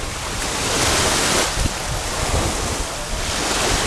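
Waves washing up on a beach, one wash swelling about a second in, with wind buffeting the microphone.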